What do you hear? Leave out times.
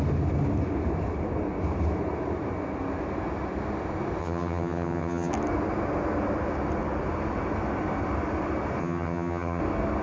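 Light-rail Stadtbahn car running through a tunnel, heard from inside the passenger compartment: a steady rolling rumble with a low motor hum.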